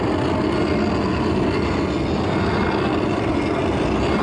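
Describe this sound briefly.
Loud, steady din of an amusement arcade: game machines and rides running together, with no clear voice standing out.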